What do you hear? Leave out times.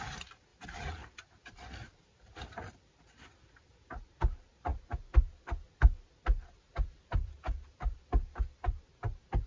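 Short-handled shovel blade chopping repeatedly into hard, dry clay soil.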